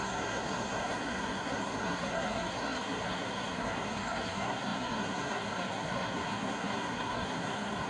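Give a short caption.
Gas brazing torch flame hissing steadily while it heats a copper capillary pipe joint on a fridge filter drier for brazing.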